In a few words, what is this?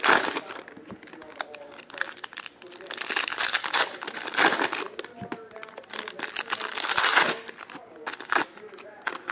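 foil wrapper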